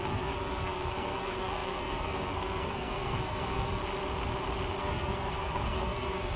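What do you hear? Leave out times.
Mountain bike rolling steadily on asphalt.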